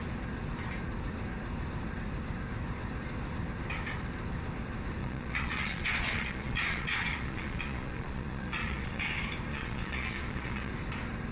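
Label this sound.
train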